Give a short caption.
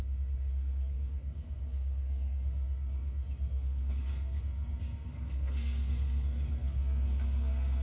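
Union Pacific diesel freight locomotives approaching under load, pulling grain loads up a grade.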